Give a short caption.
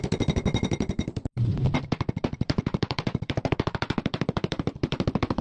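Large kitchen knife chopping raw chicken breast into mince on a wooden chopping board.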